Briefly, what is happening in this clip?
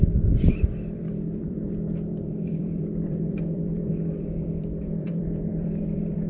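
Electric trolling motor on a fishing kayak running with a steady hum.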